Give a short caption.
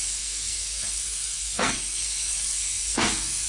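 Plastic storage jars being picked up, moved and set down on a kitchen shelf: scattered clicks and knocks at irregular intervals.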